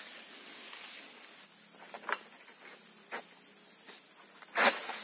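Steady high-pitched buzz of insects, with a few faint knocks and then, near the end, one loud sharp crack as the sickle of a long egrek harvesting pole cuts into an oil palm frond stalk.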